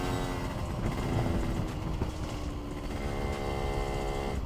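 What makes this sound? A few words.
motorcycle engine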